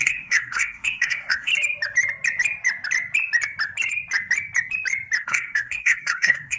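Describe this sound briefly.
Caged yellow-vented bulbul (trucuk) singing.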